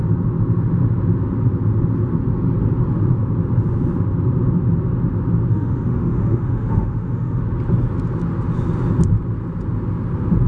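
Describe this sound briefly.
Steady in-cabin noise of a car cruising on a motorway: an even, low rumble of tyres and engine, with a few faint ticks.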